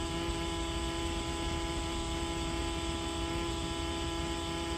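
Electric fuel pump running with a steady hum, holding pressure in a primed Bosch K-Jetronic (CIS) mechanical fuel injection system while the injectors are checked for leaks.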